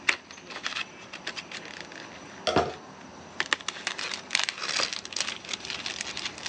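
Plastic film on a tray of raw turkey sausages being cut and peeled open, crinkling and crackling, with a louder knock about two and a half seconds in and a run of quick crackles in the second half.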